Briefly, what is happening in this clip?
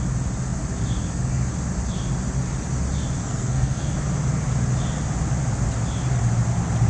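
Insects calling.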